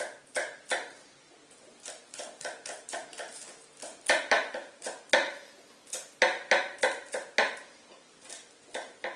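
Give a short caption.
Chef's knife chopping green garlic on a plastic cutting board.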